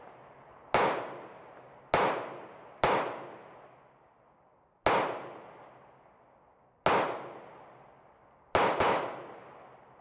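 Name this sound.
pistol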